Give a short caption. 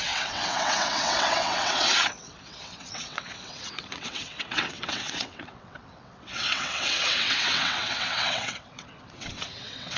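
Newspaper being sliced with the D2 steel blade of a Lionsteel SR-1 folding knife, freshly stropped on paste, while the paper rustles and crinkles in the hand.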